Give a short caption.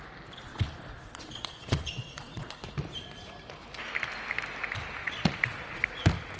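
Table tennis ball clicking off the bats and bouncing on the table in a rally, a string of sharp, separate knocks.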